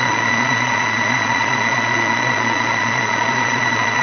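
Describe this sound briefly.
Small electric water pump under automatic pressure control, running on a water test.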